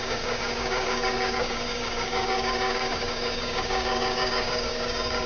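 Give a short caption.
KitchenAid 600 Series stand mixer's motor running steadily on its lowest speed, a constant whine with a low hum, turning the dasher of the ice cream bowl attachment as it begins to churn.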